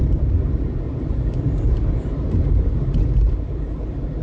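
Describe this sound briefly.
Car driving, heard from inside the cabin: a steady low rumble of engine and road noise.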